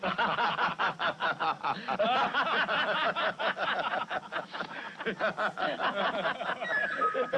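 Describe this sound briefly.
A group of men laughing together in rapid, repeated bursts.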